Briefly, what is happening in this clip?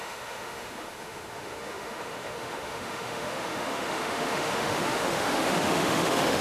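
Ocean surf breaking on a sandy beach. Two waves swell up and crash.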